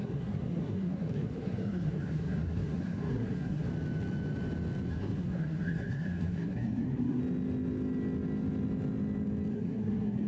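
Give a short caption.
Boeing 767-300's twin General Electric CF6 turbofans heard from inside the cabin as they spool up to takeoff thrust.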